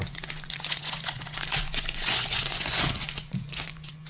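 Shiny plastic wrapper of a hockey card pack crinkling and crackling as it is opened and crumpled by hand, loudest in the middle and dying away near the end.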